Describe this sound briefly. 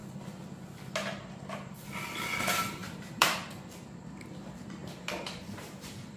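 A few scattered light knocks and clatters from footsteps and from an angle grinder and its cord being picked up and carried across a concrete floor, over a faint steady low hum.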